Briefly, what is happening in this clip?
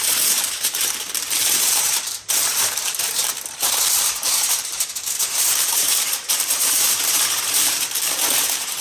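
Aluminium foil crinkling and crackling as it is folded and pressed around a whole fish to make a parcel.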